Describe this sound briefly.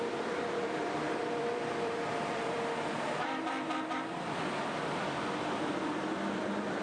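A convoy of diesel maintenance-of-way track machines rolling past on the rails, their engines giving a steady drone with several held tones that shift in pitch.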